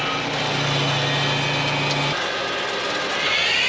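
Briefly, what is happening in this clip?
Diesel TYM tractor running with a loader-mounted Lane Shark hydraulic brush cutter spinning and chewing through brush. The cutter's whine slows and speeds back up several times: moving the loader hydraulics drags its speed down a little.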